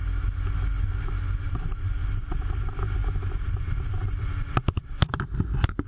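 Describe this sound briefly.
Jeep Liberty driving on a dirt road, heard from a GoPro mounted on it: a steady engine and road drone with a low hum.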